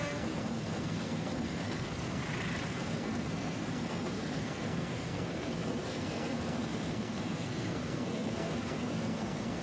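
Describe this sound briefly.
Passenger train coaches passing close by.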